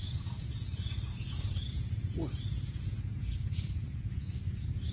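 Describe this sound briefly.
Outdoor ambience.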